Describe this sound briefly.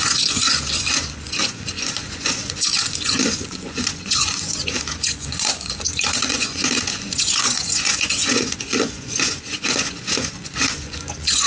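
Pieces of ice being bitten off and crunched between the teeth, with loose ice clinking in a bowl: a dense run of sharp cracks and crunches.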